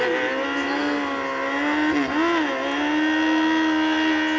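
Motorcycle engine held at steady high revs, with a brief drop and blip of the throttle a little over two seconds in.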